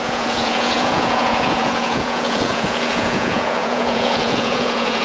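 Light helicopter climbing away just after lift-off: a steady engine whine over the noise of its rotor.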